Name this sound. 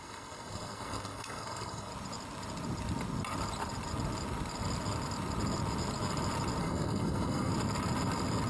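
wind noise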